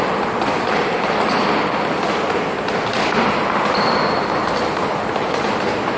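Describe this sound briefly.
Quick light footsteps of sneakers tapping on a gym floor during an agility-ladder footwork drill.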